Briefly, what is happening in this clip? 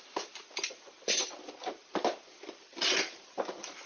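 Cardboard Nendoroid figure box being opened by hand.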